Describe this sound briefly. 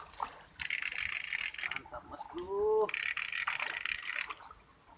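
Insects chirping in a steady pulsing rhythm.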